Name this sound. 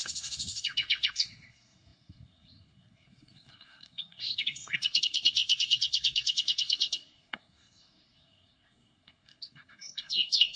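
bird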